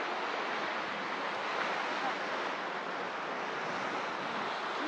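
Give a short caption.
Small sea waves breaking and washing onto a sandy beach.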